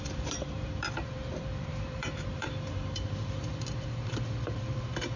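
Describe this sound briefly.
Steel screwdriver clinking and scraping against a Honda Metro scooter's metal wheel rim while prying a new tire's bead over the rim edge: irregular sharp clicks, some in quick clusters.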